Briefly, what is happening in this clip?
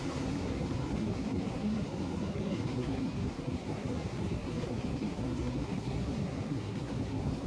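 Ordinary diesel-hauled passenger train on the move, heard from inside its fan-cooled carriage with open windows and doors: a steady rumble of wheels on the rails.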